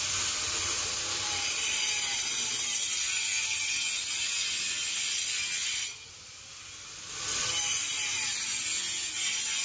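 Handheld electric angle grinder with a cutting disc cutting into the plaster and masonry at the base of a wall, running steadily and loudly. Past the middle the cut breaks off for about a second and a half, then the grinder bites in again.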